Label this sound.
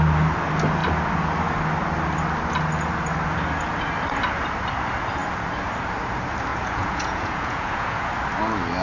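motor, golf club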